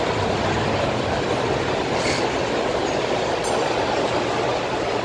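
Dense crowd hubbub in a large indoor hall: hundreds of people talking at once, blending into a steady roar with no single voice standing out.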